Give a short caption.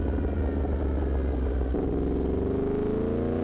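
Yamaha R1's crossplane inline-four engine running on the move.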